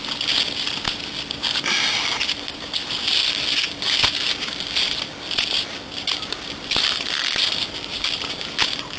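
Footsteps crunching on dry leaves and loose stones along a dirt path, in an uneven walking rhythm with several sharp clicks. A faint steady hum runs underneath.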